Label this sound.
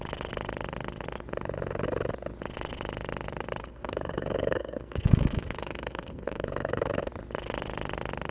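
cat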